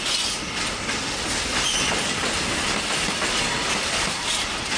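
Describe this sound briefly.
Freight train wagons, covered vans and tank wagons, rolling past close by, their wheels clattering over the rail joints in a dense run of clicks and knocks.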